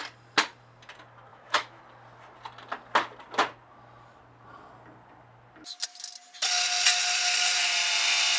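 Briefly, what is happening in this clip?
Bench drill press drilling through a rusty steel winch gear, steel the owner suspects has work-hardened. A few sharp metallic clicks and taps come first.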